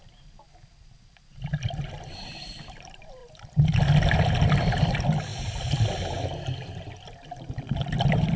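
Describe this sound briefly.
Scuba diver breathing underwater through a regulator.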